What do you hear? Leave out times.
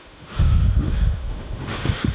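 Handling noise from working a goggle quick strap into the goggle's plastic outrigger close to the microphone.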